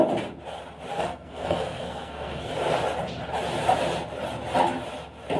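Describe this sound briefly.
A long metal straight edge scraped back and forth across fresh cement plaster on a wall, a repeated rasping rub with each stroke as the plaster is levelled.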